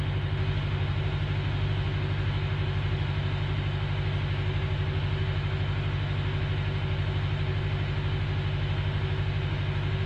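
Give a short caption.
A steady, unchanging low mechanical hum with no distinct events.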